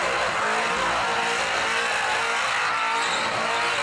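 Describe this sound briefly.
Holden VE Commodore engine held at high revs in a burnout, the note rising and falling with the throttle, over the steady screech of spinning tyres.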